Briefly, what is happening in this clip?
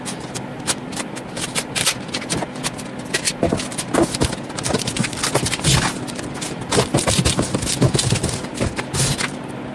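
A large cardboard cargo box being packed by hand: irregular scrapes, rustles and sharp knocks as clothes and items are pushed in and the carton is handled.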